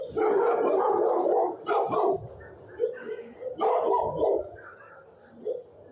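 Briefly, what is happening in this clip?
Dogs barking in a shelter kennel, in repeated bursts with short lulls between.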